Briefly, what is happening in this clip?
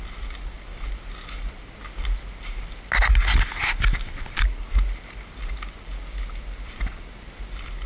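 Footsteps rustling through dry fallen leaves.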